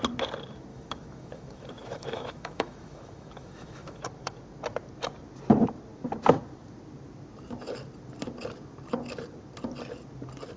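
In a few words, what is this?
hammer drill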